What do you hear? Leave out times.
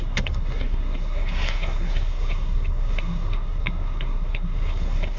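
Volvo FM4 truck engine running steadily, heard from inside the cab while driving, with a regular fast ticking throughout.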